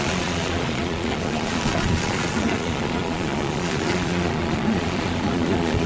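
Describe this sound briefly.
Boat engine running steadily over rushing water, with gusts of wind buffeting the microphone.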